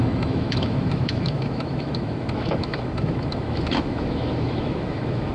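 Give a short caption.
Small car driving slowly, heard from inside the cabin: a steady low hum of engine and tyres, with a few sharp clicks or knocks.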